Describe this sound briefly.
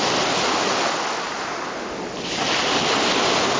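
Small sea waves washing onto the beach.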